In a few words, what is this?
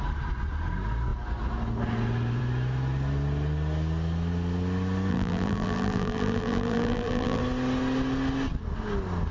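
car engine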